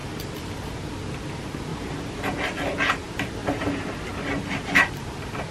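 Black marker pen scratching short strokes on fabric along the edge of a clear ruler, marking a square to cut out. The strokes are faint and come in a quick run from about halfway through.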